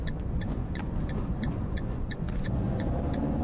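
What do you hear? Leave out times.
Fiat Ducato camper van heard from the cab: steady engine and road noise at highway speed.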